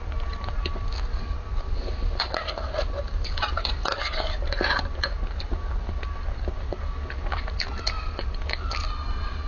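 Metal spoon clicking and scraping against a tin can as soft cake is scooped out, with biting and chewing sounds. The clicks are busiest in the middle, over a steady low hum.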